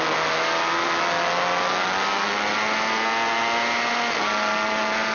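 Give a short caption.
Honda VFR400 V4 race engine at high revs, recorded on board the motorcycle: the revs drop as the rider rolls off the throttle.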